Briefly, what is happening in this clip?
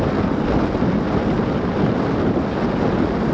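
Steady wind rushing over the microphone of a handlebar-mounted camera on a road bike moving at speed.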